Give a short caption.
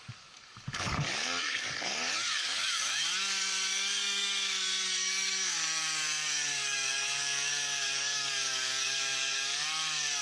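Stihl top-handle chainsaw cutting into a dead oak trunk.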